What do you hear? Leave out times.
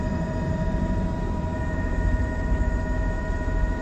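Steady drone of a news helicopter: a low rumble with a few steady whining tones over it, unchanging throughout.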